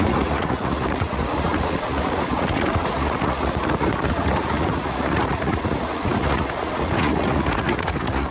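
Heavy wind buffeting the microphone at the open door of a moving Mumbai local electric train, over the steady running rumble of the train, with scattered sharp clicks and clatter from the wheels on the track.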